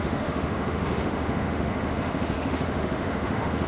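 Steady low drone of an idling engine in the background.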